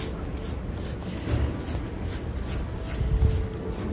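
Deshedding brush raked through a dog's thick double coat in quick repeated scratchy strokes, about two a second.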